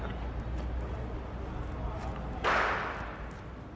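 A low steady hum, with a sudden loud whoosh about two and a half seconds in that fades away over about a second.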